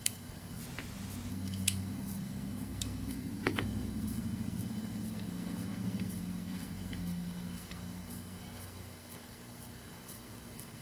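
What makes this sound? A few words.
shears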